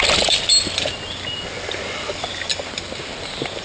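A metal climbing nut tool swiped across the rock face: one short scrape just after the start, followed by a few light clicks.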